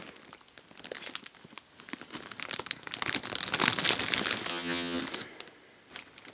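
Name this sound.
snack bag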